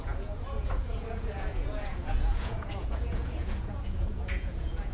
Poznan, Wilda district, Wilda market - before closing time
(binaural) walking around Wilda market on a Saturday afternoon. the place is not busy anymore in this time of the day. almost all vendors are still there but you can sense they are about to close their stands. already sorting things to pack while serving last customers. (Luhd PM-01 into sony d50)
Poznań, Poland, 12 September 2015